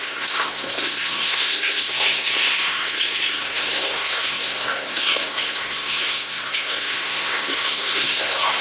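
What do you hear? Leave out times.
Shower water spraying onto a person and the tiled floor of a motorized body-washing column, the hiss rising and dipping as he moves under it, with a thin steady whine from the spinning brush head running underneath.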